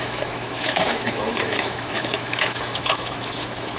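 A dog crunching dry cat food and nosing at the last pieces in a plastic container, making a string of irregular clicks and crunches.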